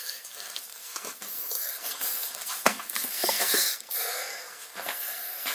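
A person breathing heavily and wheezily close to the microphone, with one sharp knock about three seconds in.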